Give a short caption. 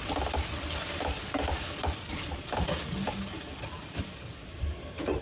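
Chicken curry sizzling in a non-stick kadai.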